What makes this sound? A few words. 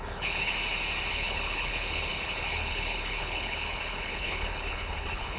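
air brake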